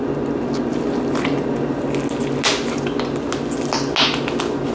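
Soft, wet slime, rehydrated with water, being squeezed and kneaded in the hands, giving a few sharp squelching pops as air pockets burst; the two loudest come about two and a half and four seconds in.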